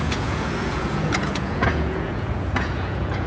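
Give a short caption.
Busy exhibition-hall din: a steady low rumble under background voices, with scattered sharp clicks and knocks.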